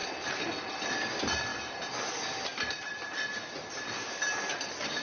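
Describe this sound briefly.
Wine bottling line running: the conveyor and bottle-labelling machine clatter steadily as glass wine bottles clink through it, with a high steady whine that comes and goes.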